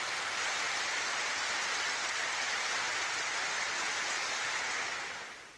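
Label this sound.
applause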